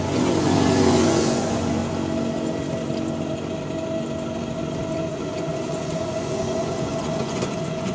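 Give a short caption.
Electric trike on the move: a steady whine from its motor over rattling from the body and road noise.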